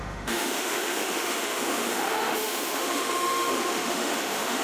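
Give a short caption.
Engines of a crawler bulldozer and a loaded log truck running.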